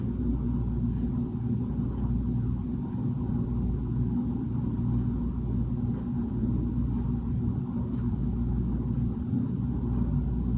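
A steady low rumble of room background noise, even throughout, with no distinct events.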